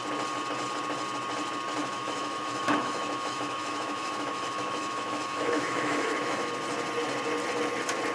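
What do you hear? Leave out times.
Metal lathe running steadily with a constant gear whine while a drill fed from the tailstock drills a pilot hole into the spinning metal workpiece.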